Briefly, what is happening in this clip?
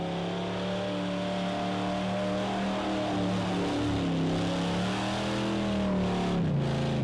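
Car engine held at high revs during a burnout, its pitch rising and falling repeatedly as the throttle is worked, over a steady hiss of noise.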